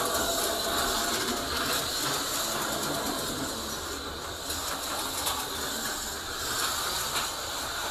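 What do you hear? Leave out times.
HO-scale slot car running laps on plastic track, its tiny electric motor and gears whirring steadily.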